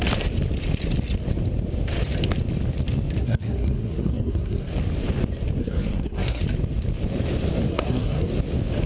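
Wind buffeting the microphone of a helmet camera on a mountain bike rolling fast down a dirt trail, with the low rumble of knobby tyres on dirt and leaf litter. A few sharp clicks stand out along the way.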